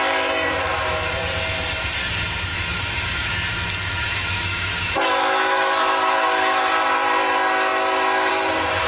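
Air horn of an approaching BNSF diesel freight locomotive sounding a chord of several notes, strong at the start, easing, then swelling to a long held blast from about four and a half seconds in. The engine's low rumble runs underneath.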